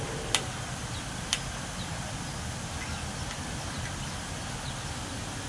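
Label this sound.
bird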